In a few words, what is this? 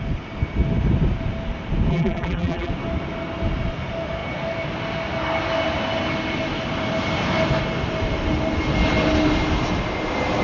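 jet engine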